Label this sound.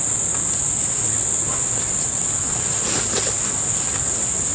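insects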